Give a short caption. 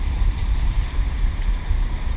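Wind buffeting the camera's microphone in a steady low rumble, over the wash of fast-moving inlet water.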